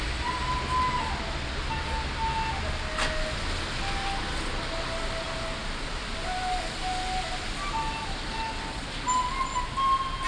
Washington DC, E St NW, Flutist
USA, Virginia, Washington DC, Flutist, Coltrane, My favorite things, Door, Road traffic, Binaural
DC, USA, 16 November 2011